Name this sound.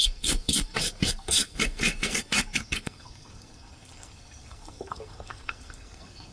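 aerosol spray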